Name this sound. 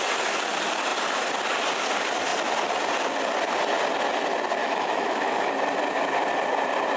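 steam locomotive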